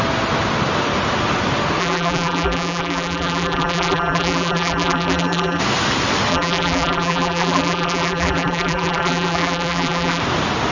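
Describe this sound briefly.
Steady rush of a mountain stream's flowing water close by, loud and unbroken.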